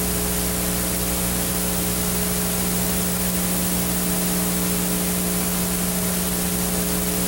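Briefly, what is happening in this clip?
Steady electrical mains hum with hiss, the empty noise floor of a videotape playback with no program sound.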